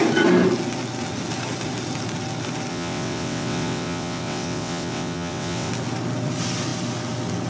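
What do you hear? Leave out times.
Tiger prawn sizzling on a hot steel teppanyaki griddle.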